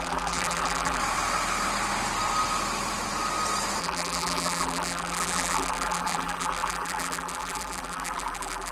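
An engine running steadily: a constant hum under an even rushing noise, growing a little fainter over the last few seconds.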